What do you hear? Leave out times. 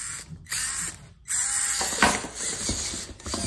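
Traxxas TRX-4M mini RC crawler driving on its newly swapped electric motor: the motor and geared drivetrain whir and whine, stopping and starting a few times as the truck moves off. The new motor runs a lot slower, geared for crawling.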